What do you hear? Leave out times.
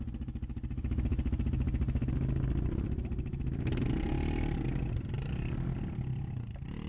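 Quad bike (ATV) engines running in mud, revving up and down, with a few sharp knocks and clatters.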